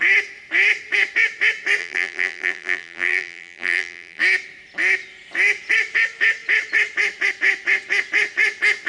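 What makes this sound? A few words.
duck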